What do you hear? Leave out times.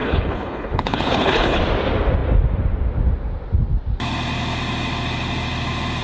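Sgt Stout (M-SHORAD) Stryker firing.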